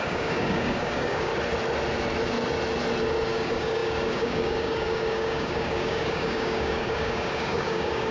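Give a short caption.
Elibol square baler running while it baling wheat straw behind the tractor: a steady mechanical clatter from the pickup and plunger, with a constant whine over it.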